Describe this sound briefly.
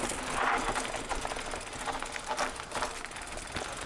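Haibike SDURO HardNine 1.5 hardtail e-mountain bike rolling downhill on a dirt trail.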